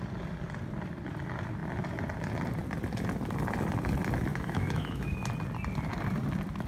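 A wheeled suitcase rolling over the pavement, its wheels rattling and clicking over the joints, loudest as it passes about four seconds in. A low steady rumble sits underneath.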